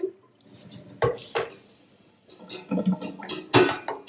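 A steel saucepan clanking and knocking as it is handled and set down on a gas hob's grate: a few separate sharp knocks, then a quick cluster with the loudest knock about three quarters of the way in.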